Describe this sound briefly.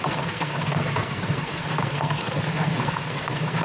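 Wet water beads (Orbeez) being pressed and stirred by hand in a glass dish of water: a scattered run of soft clicks, squelches and small splashes, with a few sharper clicks, over a low steady hum.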